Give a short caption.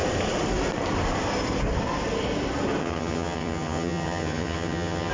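Steady rushing ambience of a large indoor shopping mall, with water running down an artificial rock waterfall and a constant wash of noise, under faint distant voices.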